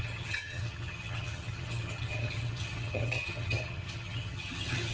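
A few light metal clinks of kitchen utensils against dishes: one sharp clink about half a second in and a couple of softer ones around three seconds, over a steady low hum.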